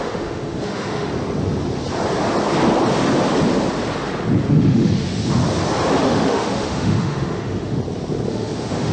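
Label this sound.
sea waves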